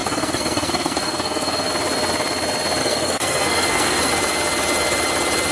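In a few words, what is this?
helicopter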